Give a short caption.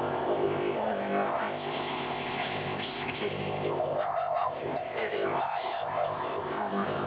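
Engines of several dirt-track race cars running hard, their pitch rising and falling as the drivers accelerate and lift.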